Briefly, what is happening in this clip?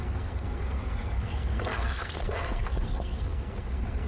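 A steady low outdoor rumble with faint water sounds while a fish is played on the line.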